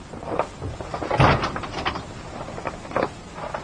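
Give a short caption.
Footsteps in snow.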